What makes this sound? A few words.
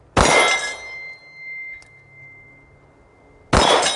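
gunshot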